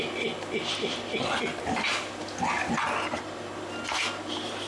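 Hungarian wirehaired vizsla and Slovakian rough-haired pointer dogs making play noises as they wrestle: a quick run of short vocal sounds, several a second, for the first second and a half, then a few separate sharper, noisier sounds.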